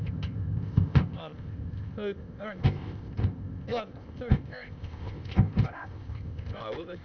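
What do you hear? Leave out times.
Steady low mechanical hum of an idling tow-vehicle engine.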